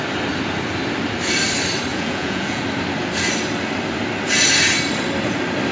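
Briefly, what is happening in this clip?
Double-stack container well cars of a freight train rolling past, with a steady low rumble of steel wheels on rail. It is broken by a handful of short, high-pitched wheel squeals.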